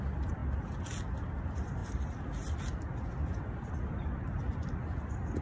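Steady low background rumble with a few faint ticks. Near the end a tomcat starts a long, drawn-out yowl, the warning call of a male squaring up to a rival male.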